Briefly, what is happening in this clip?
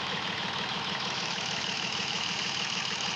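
Perkins three-cylinder diesel engine idling steadily with the usual diesel knock, running evenly.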